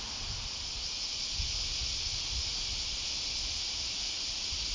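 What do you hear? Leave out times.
Outdoor ambience: a steady high-pitched hiss, with wind buffeting the microphone in low gusts that come and go.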